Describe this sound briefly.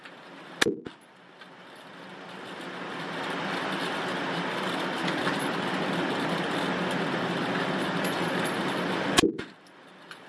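Three shots from a Glock pistol on an indoor range.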